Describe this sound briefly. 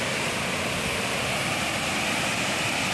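Brown river water rushing and splashing over flat granite rock slabs and low cascades, a steady rush with no break.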